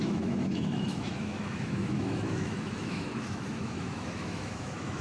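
Road traffic: motor vehicles running, a steady low rumble that swells just as it starts.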